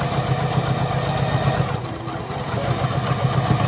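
Electric sewing machine running at a slow, even speed, its needle stitching a seam through layered cork and fabric.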